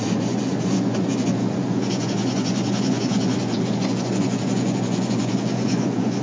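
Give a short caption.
Graphite pencil scratching on paper in many quick, light strokes, drawing along the contour lines of a sketch.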